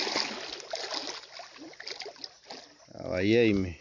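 Water splashing and trickling against the side of a wooden boat, loudest in the first second, with a few light knocks. Near the end a man calls out once, loudly, his pitch rising and falling.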